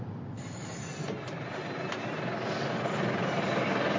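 Bus engine and road noise heard from inside a moving bus, growing steadily louder. A high hiss joins suddenly about half a second in, and a few light clicks or rattles sound over it.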